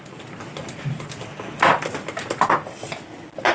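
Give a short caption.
A hand beating soft, sticky yeast batter in a plastic bowl.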